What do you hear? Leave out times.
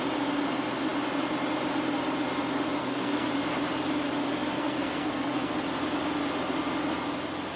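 Kubota HST compact tractor's diesel engine running steadily under work.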